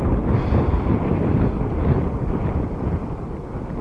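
Wind buffeting the microphone: a steady, uneven low rumble.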